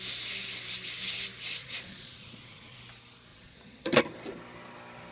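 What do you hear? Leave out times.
Foot-pedal-operated heat gun blowing hot air onto heat-shrink tubing.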